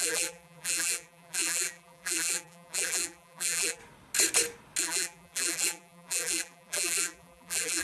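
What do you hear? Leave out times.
Blue Bird RC micro servo driving its arm back and forth in repeated quick sweeps, each stroke a short whir of the motor and metal gears.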